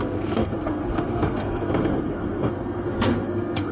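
Shop-floor noise: a steady hum with about six sharp, irregular clacks and rattles.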